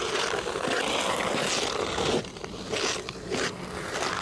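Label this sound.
ice skates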